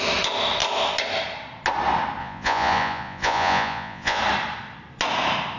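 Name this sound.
hammer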